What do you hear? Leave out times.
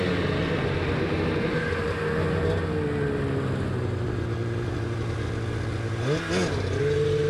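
Snowmobile engine running under throttle on the trail, its pitch holding fairly steady with small rises and falls.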